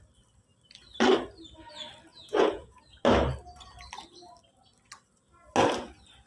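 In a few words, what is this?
spatula in wok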